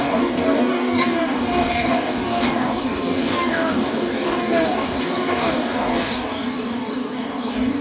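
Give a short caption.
A field of IndyCars' twin-turbo V6 engines running at racing speed on an oval. It is a continuous, loud drone in which the pitch falls again and again as car after car passes by.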